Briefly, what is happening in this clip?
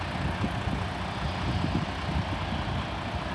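An engine idling steadily with a low rumble, with a few brief low thumps along the way.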